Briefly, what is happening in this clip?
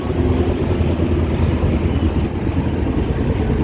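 Passenger ferry's engines droning low and steady while the vessel is under way.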